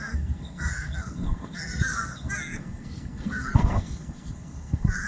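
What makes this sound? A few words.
bird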